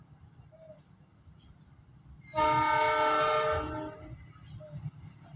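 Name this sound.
train horn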